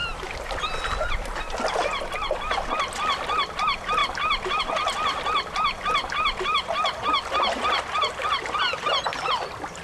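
A bird calling a long run of short, arched notes, about four a second, that breaks off around nine seconds in and starts again near the end.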